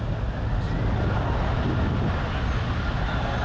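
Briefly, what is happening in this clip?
Steady city traffic noise: cars and buses running along the road, a constant low rumble.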